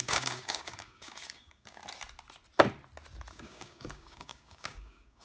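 Plastic wrap crinkling as it is handled, then two sharp knocks, the first and loudest about three seconds in and the second near the end.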